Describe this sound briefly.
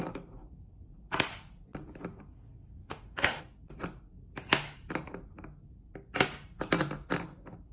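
Wooden balls knocking against a wooden spoon and dropping into wooden cups.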